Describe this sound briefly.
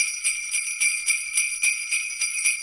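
Sleigh bells jingling in a quick, steady rhythm, with a high ringing shimmer.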